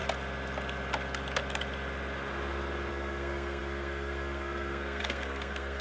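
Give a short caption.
Car engine running steadily, spinning a screw-cone log splitter bolted to its wheel hub, while wood cracks and splinters as the cone bores into a log.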